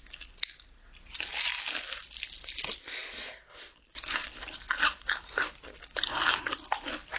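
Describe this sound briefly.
Close-miked bites and chewing of crispy fried chicken coated in cheese powder, with repeated loud crunches of the crust between quieter chewing.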